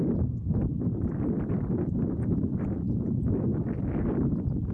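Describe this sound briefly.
Wind buffeting the microphone outdoors: a loud, unsteady rumble with gusty swells and no clear rhythm.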